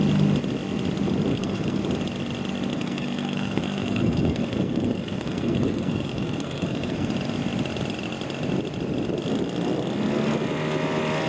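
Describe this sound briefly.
Small gas engine of a model aircraft running steadily.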